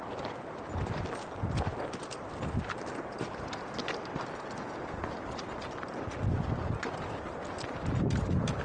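Mountaineering boots stepping on rocky ground, with irregular soft thuds and the sharp clicks of trekking-pole tips striking rock.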